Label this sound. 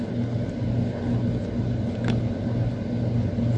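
room hum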